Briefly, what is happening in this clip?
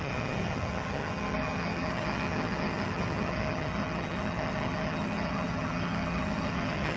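Semi truck's diesel engine running steadily in neutral to power the walking-floor trailer's hydraulic drive as the floor slats push a load of distillers dried grains out the back.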